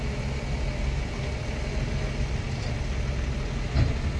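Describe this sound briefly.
Diesel engines of heavy construction machinery running steadily with a low drone.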